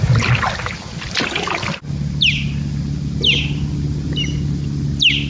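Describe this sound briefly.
Canoe paddle strokes swishing and dripping in calm water.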